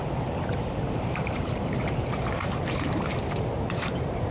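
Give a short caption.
Steady low wind rumble on the microphone, with faint water sounds and a few soft clicks from an Australian Cattle Dog swimming across a pond.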